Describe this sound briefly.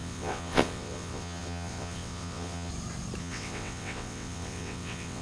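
A few sharp clicks over a faint steady background hum as a freshly caught piranha is held and unhooked by hand.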